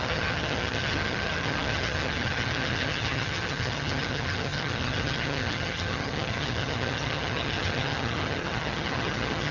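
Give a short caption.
Diesel-hauled passenger train passing, with a GE Genesis locomotive: a steady low engine drone over wheels clicking on the rails and a thin wheel squeal.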